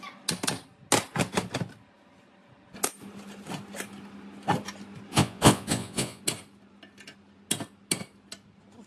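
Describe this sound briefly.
A run of sharp clicks and knocks.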